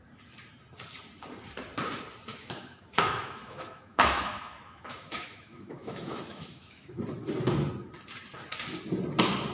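Plastic packing straps on a cardboard box being tugged and worked loose: irregular rustles and scrapes with a few sharp knocks. It starts after about a second of near silence.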